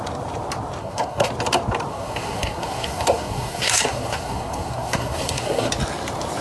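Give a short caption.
Scattered clicks and light knocks of a hand tool and plastic parts on top of a BMW M54 straight-six engine as the ignition coils are worked on by hand.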